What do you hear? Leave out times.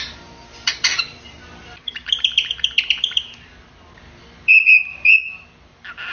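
Cockatiel calling and whistling.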